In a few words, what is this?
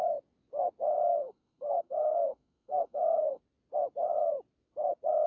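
dove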